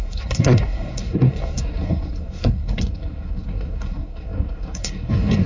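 Pickup truck engine labouring up a steep, slick dirt hill in four-wheel-drive low, with knocks and rattles as the truck jolts over the rough track. The loudest knock comes about half a second in. Near the end the engine note steps up and gets louder.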